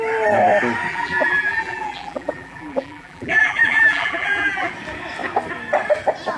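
Roosters crowing, the loudest crow about halfway through, with a few sharp clicks near the end.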